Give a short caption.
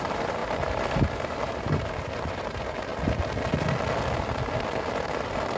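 Heavy rain pouring down steadily, with a few low thumps now and then.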